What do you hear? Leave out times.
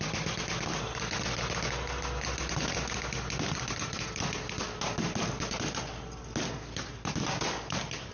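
Tracked armored vehicle running, with engine and track noise and a whining note that rises and falls.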